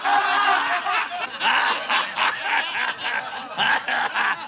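A man laughing heartily in a run of short bursts.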